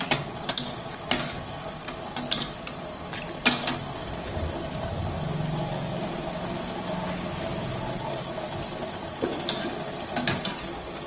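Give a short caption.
Wire spider strainer scraping and clinking against a stainless steel pot as it stirs and lifts bean sprouts and cabbage greens out of hot water, over a steady bubbling of the water.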